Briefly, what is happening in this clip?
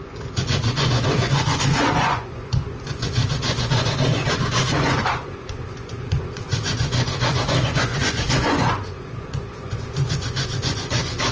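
Chef's knife slicing through a raw potato on a plastic chopping board.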